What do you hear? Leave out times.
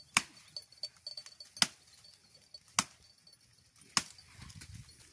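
Tree branches being chopped overhead with a hand tool.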